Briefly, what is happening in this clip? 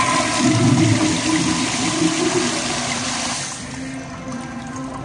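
2008 FV Franz Viegener Quantum Torino toilet flushing through its flushometer valve.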